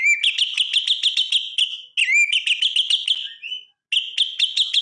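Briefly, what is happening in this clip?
White-rumped shama singing loudly in a continuous run of phrases.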